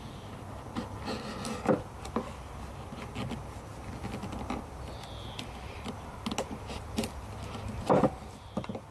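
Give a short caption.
ROOT 2.0 bushcraft knife cutting into a wooden branch: scattered small clicks and cracks of the blade in the wood.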